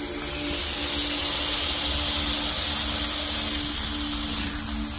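Burger patties sizzling hard on a hot Stargazer cast iron skillet. The sizzle jumps up suddenly at the start, as food meets the hot pan, and drops back to a lower sizzle about four and a half seconds in.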